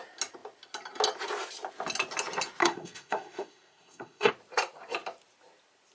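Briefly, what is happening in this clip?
Metal blocks and a metal clamp being handled and set on a wooden workbench.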